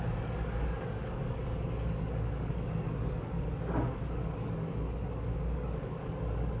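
Steady low rumble of room background noise, with a faint click about four seconds in.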